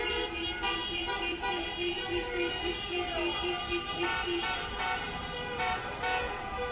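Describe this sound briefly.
Many car horns honking at once in a slow procession of cars, steady blasts of different pitches overlapping.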